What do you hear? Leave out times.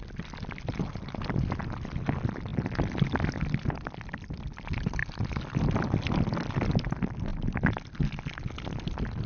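Close-up ASMR hand sounds: palms and fingers moving and rubbing right at a handheld stereo recorder's microphones, giving a continuous run of soft, irregular crackles.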